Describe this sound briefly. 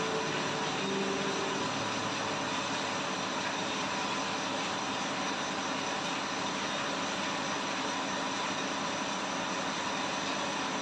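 Aquarium aeration: a steady hiss of air bubbles streaming up through the tank water, with a faint steady hum beneath.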